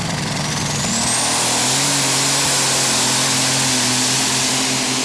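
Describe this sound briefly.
Competition pulling tractor's racing engine at full throttle during a pull, a loud steady roar.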